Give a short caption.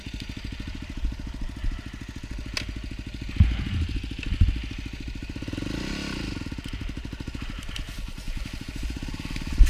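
Yamaha dirt bike engine running.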